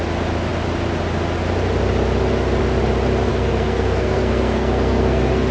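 Single-engine light aircraft's piston engine and propeller heard from inside the cockpit, a steady drone. About two seconds in, the pitch steps up slightly and it grows a little louder as the power changes.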